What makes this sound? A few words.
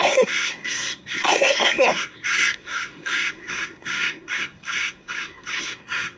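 hand milking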